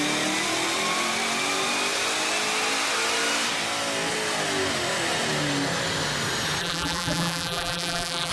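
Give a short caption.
2013 Camaro ZL1's supercharged 6.2-litre LSA V8, fitted with a Stage 1 cam, long-tube headers and the stock dual-mode mufflers, making a wide-open-throttle pull on a chassis dyno.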